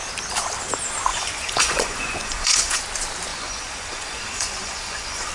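Scattered sharp clicks and swishes from handling the fishing rod and line, the loudest a single snap about two and a half seconds in, over a quiet outdoor background.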